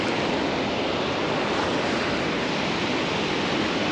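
Steady rush of water pouring through a dam spillway.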